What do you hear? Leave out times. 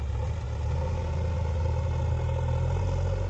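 JCB 3DX backhoe loader's diesel engine running steadily as the front loader bucket pushes and levels soil.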